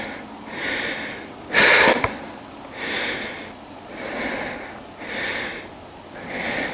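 A person breathing close to the microphone: soft, regular breaths about once a second, with one much louder sniff or blow about one and a half seconds in.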